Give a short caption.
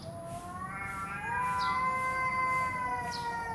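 Cats yowling at each other in a hostile standoff: long, wavering caterwauls that rise and fall in pitch, in about five bouts.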